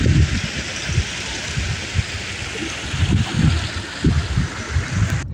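Storm runoff flowing fast down a flooded ditch and spilling over a low concrete culvert wall: a steady rush of water, with irregular low thumps. It cuts off suddenly near the end.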